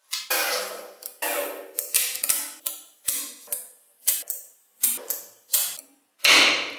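Small magnetic balls clicking and clattering as rows of them are snapped onto a flat sheet of balls, in a string of separate rattling bursts, the loudest about six and a half seconds in.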